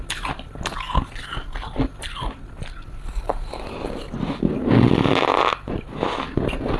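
Close-miked crunching and chewing of a mouthful of powdery freezer frost, full of fine crackly crunches. About four and a half seconds in comes a louder, rougher burst lasting about a second.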